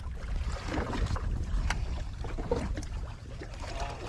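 Low rumble of wind buffeting the microphone aboard a small boat at sea, with a few light knocks and clicks scattered through it.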